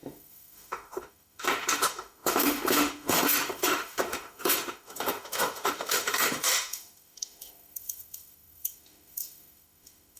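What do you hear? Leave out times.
Small metal fasteners, valve cover bolts and hold-down strips, clinking and rattling as they are handled and set in place. It comes in two stretches of busy clatter with a pause between.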